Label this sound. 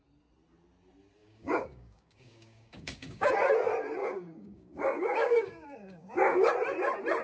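dog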